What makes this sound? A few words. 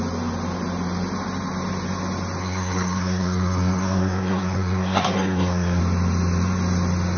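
excavator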